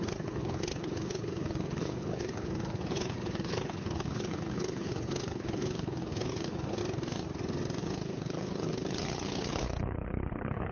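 Several small minibike engines run together, then pull away as the bikes ride off down a dirt track. The sound turns duller near the end.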